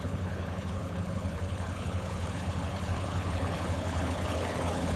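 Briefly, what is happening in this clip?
Kubota SR40 combine harvester's diesel engine running steadily with a low drone while the machine cuts and threshes rice.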